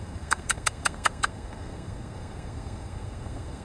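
An animal's call: a quick run of six short, high chirps, about five a second, about half a second in, over a steady low rumble.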